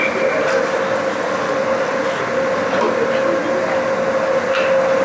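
Indoor ice rink sound during a hockey game: a steady machine hum, a short high whistle tone right at the start, and a few sharp clacks of sticks and puck on the ice.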